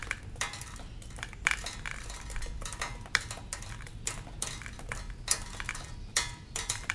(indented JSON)
{
  "title": "Aincourt, France - Abandoned sanatorium",
  "date": "2018-05-27 12:00:00",
  "description": "Sound of the drops inside an abandoned sanatorium. Because of vandalism, everything is broken. Drops fall on a metal plate.",
  "latitude": "49.08",
  "longitude": "1.76",
  "altitude": "190",
  "timezone": "Europe/Paris"
}